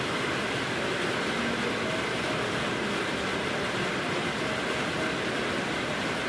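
Steady rain falling on a roof, an even hiss that holds unchanged throughout.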